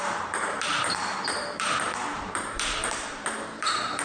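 Table tennis rally: the celluloid-type ball clicking sharply off the bats and bouncing on the table, often in close pairs of a hit and a bounce, several per second. One bat is faced with Speedy P.O. high-tension short-pips rubber.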